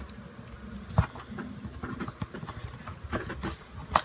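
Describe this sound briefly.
Fingers kneading and pressing a lump of softened thermoplastic modelling material on a cutting mat.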